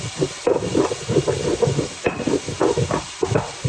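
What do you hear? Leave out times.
Stone pestle pounding and grinding garlic and seasonings in a volcanic-stone molcajete.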